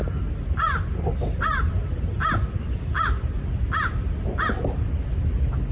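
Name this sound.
crow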